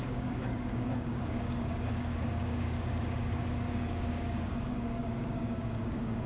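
M936A2 military truck's Cummins 6CTA8.3 diesel running as the truck drives, heard from inside the cab over road rumble. The engine's steady drone eases slightly lower in pitch.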